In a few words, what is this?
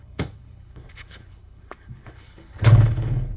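cabinet door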